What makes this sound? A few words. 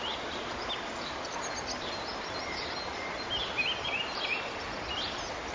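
birds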